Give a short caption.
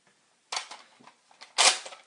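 Nerf N-Strike Elite Alpha Trooper CS-12 blaster being loaded and primed: the plastic dart magazine snapping in and the pump slide being racked.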